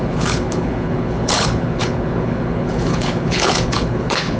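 Cardboard vinyl record mailer being torn open along its perforated tear strip, in a series of short rips, with a longer tear a little past three seconds in and a sharp snap near the end.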